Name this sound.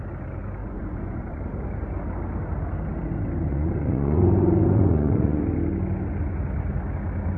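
truck engine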